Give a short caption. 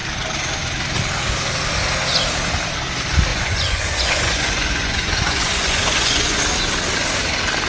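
Open-air ambience: an irregular low wind rumble on the microphone.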